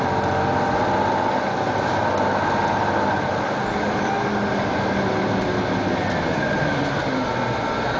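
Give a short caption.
2002 Neoplan AN460 articulated bus with a Detroit Diesel Series 60 inline-six diesel, running steadily and loudly. Several whining tones slowly rise and fall in pitch over the engine noise.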